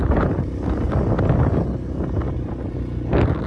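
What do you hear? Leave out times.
Wind buffeting the microphone on a moving quad bike, over a steady rumble of vehicle and road noise.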